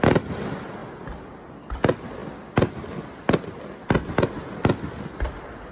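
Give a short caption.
Aerial firework shells bursting in rapid volleys.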